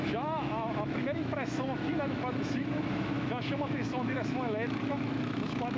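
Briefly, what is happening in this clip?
CFMoto CForce 520 ATV's single-cylinder engine running steadily as the quad is ridden along a dirt trail, heard from the rider's seat.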